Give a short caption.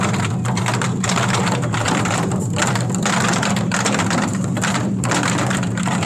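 Twenty-Four Festive Drums ensemble: many large Chinese barrel drums struck together with sticks in a fast, dense rhythm of rapid beats.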